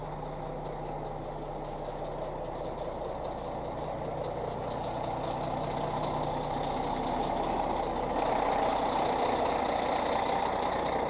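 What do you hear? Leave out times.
Caterpillar C15 inline-six diesel in a Kenworth T600 idling steadily while still cold, just after a cold start at 14 degrees.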